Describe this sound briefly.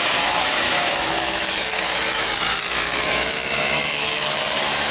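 Several racing motorcycles going round a road circuit, their engines revving up and down in continuous overlapping waves as they pass one after another.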